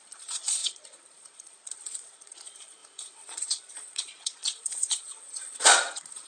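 Close-up eating sounds from people eating rice and curry by hand: chewing, lip smacks and fingers squishing through rice, with many short clicks throughout and one louder, longer sound near the end.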